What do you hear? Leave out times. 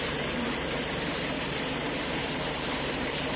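Wheel loader's diesel engine running steadily and loudly, close by, while its bucket is raised over a dump truck's bed.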